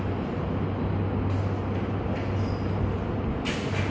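A steady low hum with even room noise throughout. Near the end, a brief swish of a whiteboard eraser wiping the board.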